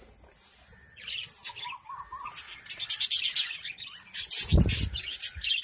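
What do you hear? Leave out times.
A flock of budgerigars chirping and chattering in quick, irregular bursts while they feed.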